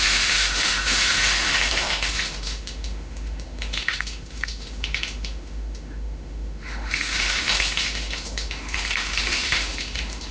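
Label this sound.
water tap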